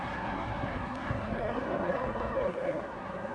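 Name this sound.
train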